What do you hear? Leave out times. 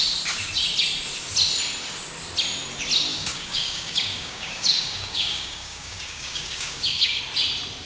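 A flock of small birds chirping continuously, many short high chirps overlapping without a break.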